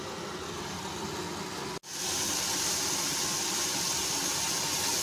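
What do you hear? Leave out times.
Steady hum and hiss of background noise.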